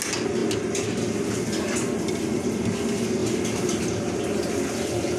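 Steady, even roar of commercial kitchen equipment around a hot tandoor, with a few faint metal clicks of an iron rod against the oven.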